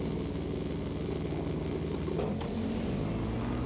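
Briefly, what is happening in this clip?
ATV engine running while riding a dirt trail.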